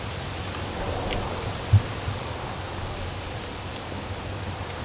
Soundscapes > Nature
countryside-day-breeze and birds 2
ambiance recorded in a farm near a route. Very few vehicles passing by.